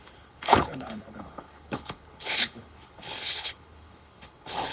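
Skirting being fitted at the base of the house, scraping and rubbing in four short rasping strokes.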